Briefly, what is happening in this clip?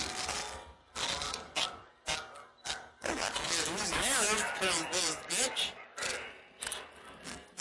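A girls' drill or step team chanting and shouting in the street, with sharp percussive hits from claps or stomps mixed in at irregular intervals.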